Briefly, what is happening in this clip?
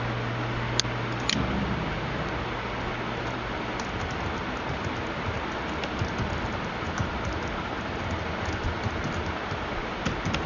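Typing on a computer keyboard: irregular key clicks over a steady hiss.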